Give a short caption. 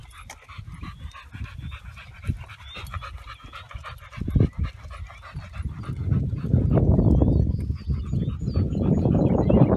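Dogs panting as they walk on leash, with scuffing steps on concrete.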